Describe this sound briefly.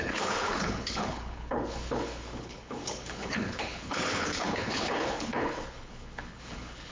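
Hands working on the metal engine parts around an old golf cart's air filter and carburetor: irregular knocks, clanks and scrapes, many in quick succession.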